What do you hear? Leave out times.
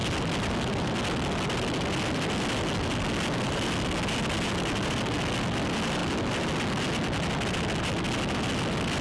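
Wind buffeting the microphone of a bicycle-mounted camera while riding at speed: a loud, steady rush of noise.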